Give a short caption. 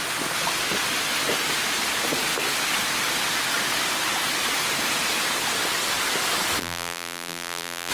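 Small waterfall cascading down rock into a pool: a steady rush of falling water that grows gradually louder as it is approached, with scattered light clicks and knocks over it.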